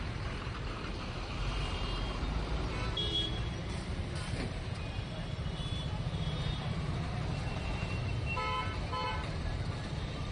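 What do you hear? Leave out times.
Street noise of a crowd and traffic: a steady low rumble with a mix of voices, broken by vehicle horns honking several times.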